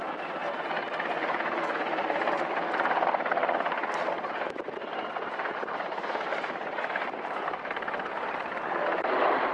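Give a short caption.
UH-60J rescue helicopter hovering, with its rotors and turbines making a loud, steady noise throughout.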